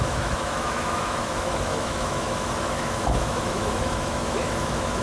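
A small boat motor running steadily at low speed: an even hum over a low rumble, with one short knock about three seconds in.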